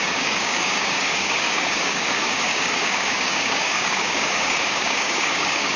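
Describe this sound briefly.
Waterfall close by: a loud, steady rush of falling water.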